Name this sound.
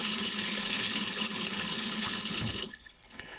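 water tap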